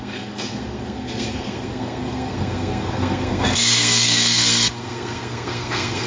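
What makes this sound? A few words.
power tool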